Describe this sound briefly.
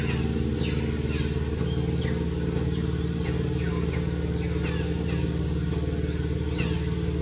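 A steady low engine hum made of several held tones, which shifts slightly late on, with many short high chirps over it.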